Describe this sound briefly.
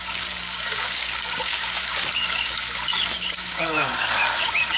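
Water trickling and pouring, as from a stream or spring.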